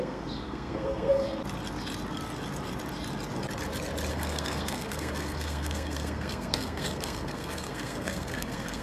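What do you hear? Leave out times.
Wire whisk beating a thick mayonnaise sauce in a ceramic bowl.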